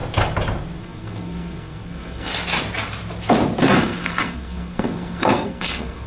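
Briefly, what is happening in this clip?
A wooden door knocked and thudded in a string of irregular bangs.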